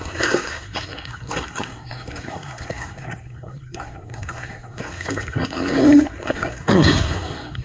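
Small irregular splashes and trickling of water as murrel fish stir at the pond surface, with one loud splash about seven seconds in.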